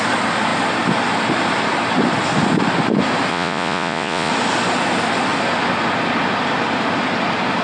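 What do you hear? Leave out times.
Steady background rumble of a freight train drawing near but not yet in view.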